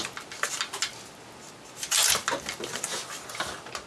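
Crinkling and rustling of a firework shell's foil-and-paper wrap as it is cut and peeled off by hand, with small clicks and scrapes. A louder rustle comes about two seconds in.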